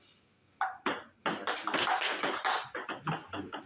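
Table tennis ball clicking off paddles and bouncing on the table in a quick rally. The hits start about a second in and come several times a second.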